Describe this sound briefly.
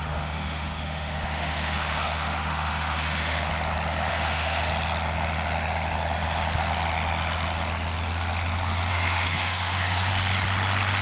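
Propeller aircraft engine running on the ground.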